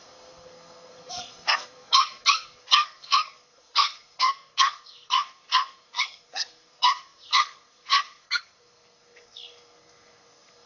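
Rubber squeaky toy squeaking under a boxer puppy's bite: a run of about sixteen short squeaks of the same pitch, two to three a second, stopping about three seconds before the end.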